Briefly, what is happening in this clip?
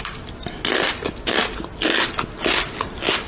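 A person chewing crunchy food close to the microphone.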